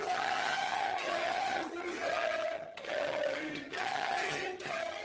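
A group of men chanting loudly together in a football-club chant, led by one voice shouting through a microphone, in short repeated phrases of about a second each.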